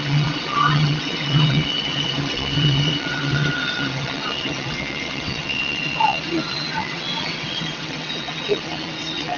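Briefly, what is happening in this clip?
Inside a Scania L94UB single-deck bus under way: the rear-mounted diesel engine runs steadily.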